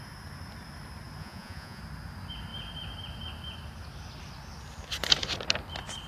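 A picture-book page being turned, a brief crackly paper rustle about five seconds in, over a steady low outdoor rumble. A bird's high, pulsing trill repeats three times.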